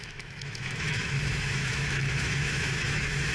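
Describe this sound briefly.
Skis sliding over fresh snow.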